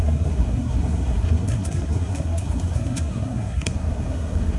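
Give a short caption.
A steady low rumble.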